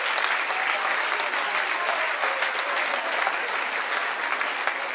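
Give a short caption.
Concert audience applauding steadily, a dense mass of clapping with a few voices heard among it.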